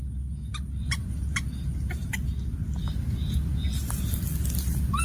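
A baby monkey gives two short, squeaky calls that curve in pitch, near the end. Under them are scattered sharp clicks and crackles and a steady low rumble.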